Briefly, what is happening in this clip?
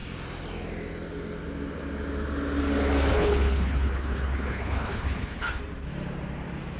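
Road traffic: a few motor vehicles pass one after another, each engine and tyre noise swelling and fading.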